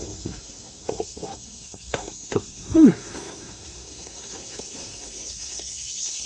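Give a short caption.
Footsteps on grass and a few sharp knocks from handling around a stacked clay pipe.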